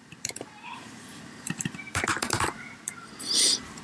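Typing on a computer keyboard: a few scattered key clicks, then a quick run of keystrokes about two seconds in, followed by a short soft hiss near the end.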